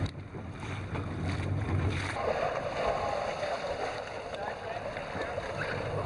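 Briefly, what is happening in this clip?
Wind buffeting the microphone over sea water washing around a boat's hull.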